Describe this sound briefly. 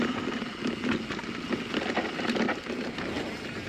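Santa Cruz Bullit electric mountain bike riding a dry dirt singletrack: a steady rolling rumble from tyres and bike, with frequent clicks and rattles over bumps.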